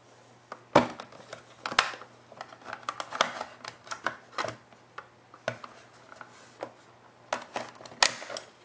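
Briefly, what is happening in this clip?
Metal pry blade levering open the plastic shell of a WD My Passport portable hard drive: scattered clicks and scrapes of plastic.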